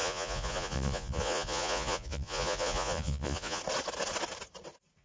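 Onion rubbed up and down the fine side of a metal box grater, a rasping scrape about twice a stroke-pair per second; it stops abruptly shortly before the end.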